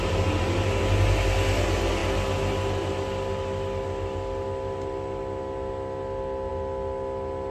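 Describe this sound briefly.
Steady machine hum with several held tones from the LCD separator set-up.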